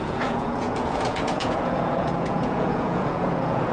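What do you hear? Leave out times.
A motor vehicle's engine running nearby.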